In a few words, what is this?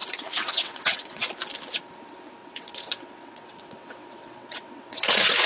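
plastic bag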